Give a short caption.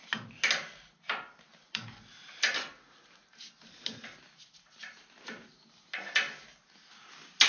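Hydraulic pipe being handled and test-fitted to the log splitter frame: a string of about a dozen irregular knocks and clanks, with short quiet gaps between.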